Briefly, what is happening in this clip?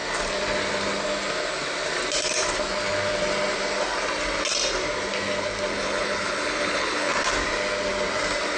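Electric hand mixer running steadily, its beaters churning a thick, crumbly mixture in a stainless steel bowl.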